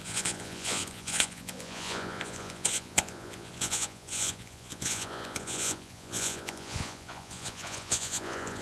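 Sharp pencil scratching in many short, irregular strokes on a sheet of Turcite B, the PTFE-based slideway material, as it traces around the grooves of a clamped metal strip.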